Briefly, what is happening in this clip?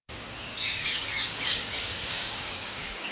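A flock of parrots calling, with many short, high, overlapping calls, some sliding down in pitch.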